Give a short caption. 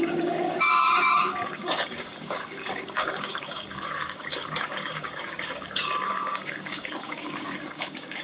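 Spiced mustard gravy bubbling and simmering in a metal kadai as the fish curry comes to the boil.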